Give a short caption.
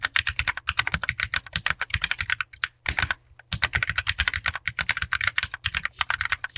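Fast, steady typing on a handwired 36-key mechanical keyboard with stock, unlubed Akko Sponge tactile switches in a solid 3D-printed case.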